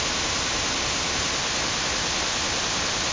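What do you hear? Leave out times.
A single steady high-pitched sine-wave test tone at 11,285 Hz, held unbroken at a constant level.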